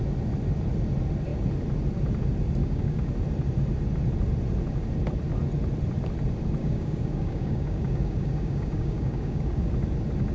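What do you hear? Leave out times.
Steady low rumble of an Embraer E175 regional jet heard from inside the cabin, its two General Electric CF34 turbofans running at an even, unchanging power.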